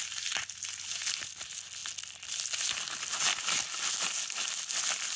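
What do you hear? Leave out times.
Plastic packaging crinkling and crackling as gloved hands pull and tear open a padded plastic mailer, a dense run of small crackles throughout.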